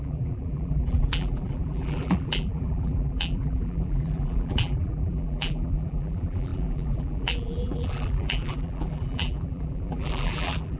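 An electric iron being worked over stitched cotton fabric: a series of sharp, irregular clicks or taps, roughly one a second, with a soft rubbing slide near the end.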